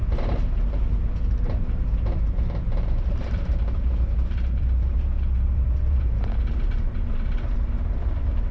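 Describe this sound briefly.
City bus driving on a snowy road: a steady low engine drone with road rumble, the engine note shifting in pitch now and then, and scattered short rattles and clicks.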